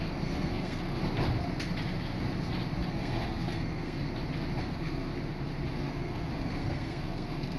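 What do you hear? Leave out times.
Diesel local train running along the line, heard from inside the passenger car: a steady low rumble of engine and wheels on the rails, with a few sharp clicks from the track.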